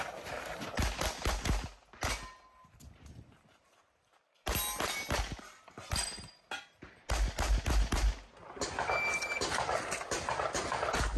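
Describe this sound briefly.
Tanfoglio pistol firing strings of rapid shots, many in quick pairs.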